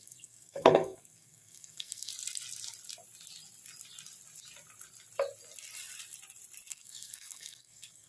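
Egg-and-noodle omelette frying faintly in oil in a nonstick pan. The spatula knocks sharply against the pan about a second in, and more lightly about five and a half seconds in.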